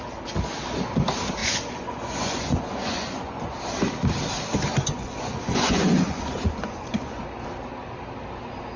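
Cardboard shoe box being handled and its lid worked open by hand: scattered sharp knocks and scrapes of cardboard, with a longer rustle about five and a half seconds in.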